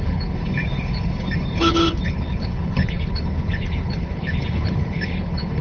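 Steady low engine and road rumble heard from a truck cab, with one short, loud vehicle horn toot about two seconds in and a few fainter, higher toots of other horns after it.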